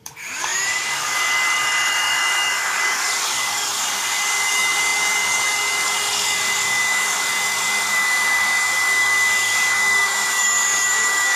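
Mini USB handheld vacuum cleaner switched on, its small motor spinning up with a rising whine over about a second, then running steadily with a high whine and an airy hiss. It stops suddenly near the end.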